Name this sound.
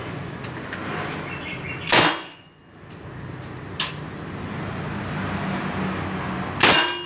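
airsoft pistol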